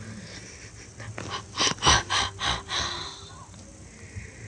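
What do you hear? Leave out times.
A person's wheezy breathing close to the microphone.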